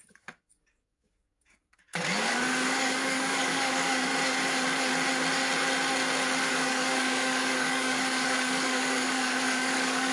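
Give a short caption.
Bosch mixer grinder with a steel jar, grinding coarse dried henna leaf bits into powder. A few small clicks come first as the jar is handled.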